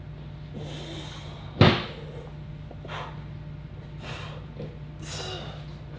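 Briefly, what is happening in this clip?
A man breathing hard in short, repeated exhales while straining through a set of side-lying dumbbell row raises, over a steady low hum.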